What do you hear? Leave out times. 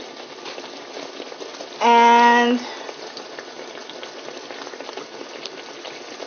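Pork steaks sizzling in a skillet of melted butter and lemon juice, a steady frying crackle.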